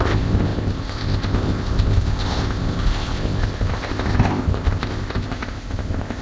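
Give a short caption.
Wind buffeting the camera microphone during a mountain-bike descent, with the Orbea Occam's tyres rolling over dry fallen leaves and a few knocks as the bike hits bumps.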